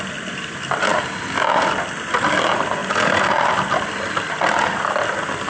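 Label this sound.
toy mixer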